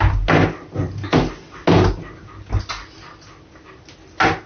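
Hands working a wet spice marinade into whole raw fish on a metal baking tray: four or five short, separate handling noises of fingers on the fish and knocks against the tray.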